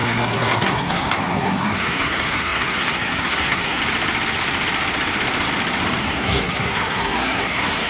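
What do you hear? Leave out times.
Peterbilt 520 McNeilus rear-loader garbage truck running, its engine and packer hydraulics working steadily.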